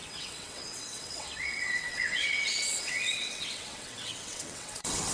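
Songbird calling outdoors: faint high thin notes, then a quick series of short whistled notes between about one and a half and three and a half seconds in, over a soft outdoor hiss. About five seconds in, the background cuts suddenly to a louder, rougher hiss.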